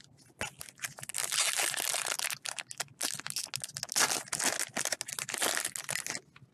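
Foil trading-card pack wrapper being torn open and crinkled by gloved hands, in a run of rustling bursts that starts about half a second in and stops about a second before the end.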